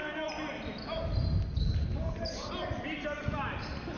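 A basketball bouncing on a hardwood gym floor, a run of low thumps from about one to two and a half seconds in. Players' voices call out across the hall.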